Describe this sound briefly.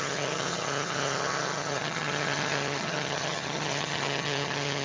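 Off-road race vehicle engines running steadily as they work through a mud track, with people's voices in the background.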